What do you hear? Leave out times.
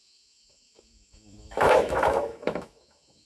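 Lengths of bamboo dropped and knocked together, each drop a short hollow wooden clatter; about six clatters.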